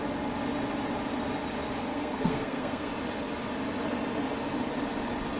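Steady mechanical hum of a running machine, a constant low drone under an even hiss.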